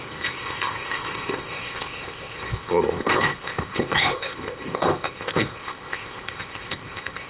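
Cutlery clinking and tapping against dinner plates, with faint scattered ticks at first and a handful of louder, sharper clinks in the middle.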